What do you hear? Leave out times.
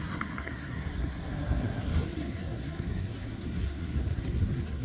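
Floodwater draining into a curbside storm drain grate as gloved hands clear debris from it: a steady low rush of water, with a few short splashes.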